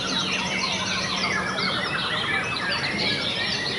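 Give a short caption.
Many caged songbirds singing at once, their chirps, trills and whistles overlapping in a dense, continuous chorus.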